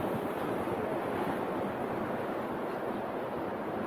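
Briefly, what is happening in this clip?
Sea waves washing steadily against a breakwater of concrete blocks, with wind.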